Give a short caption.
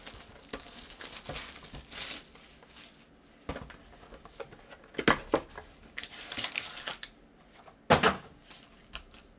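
Plastic card holders and a black foil pack wrapper crinkling as they are handled.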